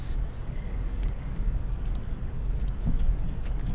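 Computer mouse button clicks: a few sharp ticks in small groups, about a second apart, over a faint low hum.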